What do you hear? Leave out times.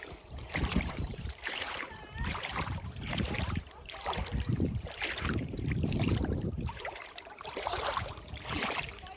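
Water splashing and lapping in shallow lake water over stones, with wind buffeting the microphone as a low rumble that swells and fades.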